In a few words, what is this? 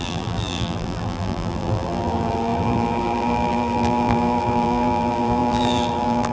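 humming voice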